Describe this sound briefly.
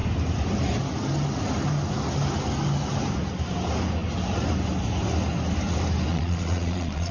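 Monster truck engines running loud, with the pitch rising and falling as they rev.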